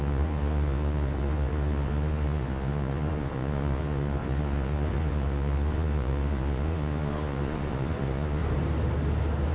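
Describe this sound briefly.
Steady cabin drone of a jet airliner in flight, engine and airflow noise with a strong low hum underneath.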